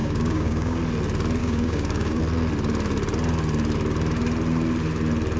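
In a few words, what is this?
lawn mower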